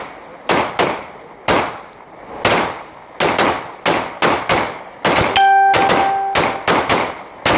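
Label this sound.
pistol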